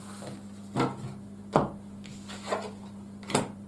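Tarot cards being gathered up off a cloth-covered table and squared into a stack: soft sliding of card on card with four short taps, the loudest a little after one and a half seconds in.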